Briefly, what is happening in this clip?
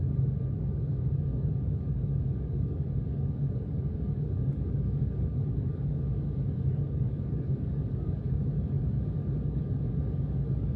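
Steady cabin noise inside a JAL Embraer E170 jet airliner in flight: a low, even rumble of the twin engines and the airflow, with a faint steady whine above it.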